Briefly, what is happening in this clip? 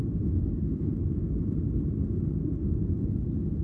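Steady low rumble of an airliner's jet engines and airflow, heard inside the passenger cabin.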